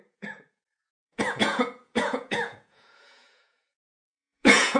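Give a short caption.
A person coughing and clearing their throat over and over.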